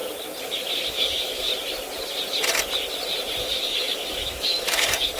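Outdoor field ambience: a steady background chorus of small birds chirping, with a few brief knocks, about 2.5 seconds in and again near the end. The sound cuts off abruptly just before the end.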